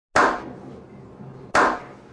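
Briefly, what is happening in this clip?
A slow clap.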